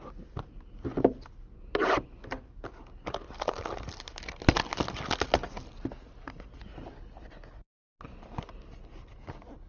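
Plastic shrink wrap being torn and peeled off a sealed trading-card box, crinkling and crackling in irregular bursts, loudest in the middle and settling to lighter handling of the box near the end.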